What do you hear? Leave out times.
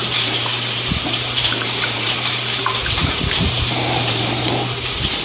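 Pork chops sizzling steadily on a grill plate, with small scrapes and taps of a rubber spatula stirring a thick mayonnaise-based sauce in a plastic bowl.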